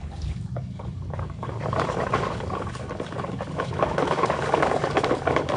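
Plastic wheels of a toy dump truck rolling over dry dirt and grit, a dense gritty crackle that grows louder from about one and a half seconds in.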